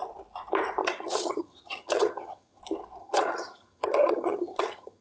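Flat screwdriver prying at a wire harness connector in a plastic headlight housing: a string of irregular clicks, knocks and short scrapes of hard plastic.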